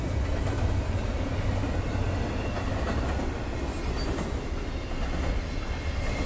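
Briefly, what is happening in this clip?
Double-stack container freight train's well cars rolling past at a steady pace: a continuous low rumble of steel wheels on rail, with repeated clacking as the wheels pass over rail joints.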